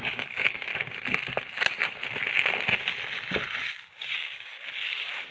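Plastic and cardboard packaging of a curling iron box crinkling and crackling as it is opened and the contents are pulled out, with many sharp clicks and a brief lull a little after the middle.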